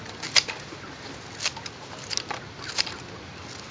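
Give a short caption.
Scissors snipping pandan leaves, scattered sharp clicks as the cut pieces drop into an aluminium bowl, with chickens clucking and short bird chirps in the background.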